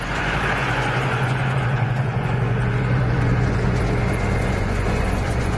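An engine running steadily at an even pitch, cutting in abruptly; a low hum with a hiss above it.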